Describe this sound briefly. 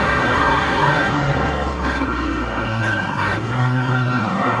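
City traffic with an emergency-vehicle siren wailing, its pitch sliding slowly up and down, over steady held tones and a low traffic rumble.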